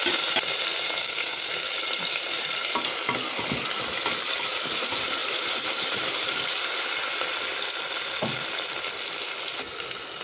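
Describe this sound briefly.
Onions and garlic frying in hot oil in an aluminium pressure cooker.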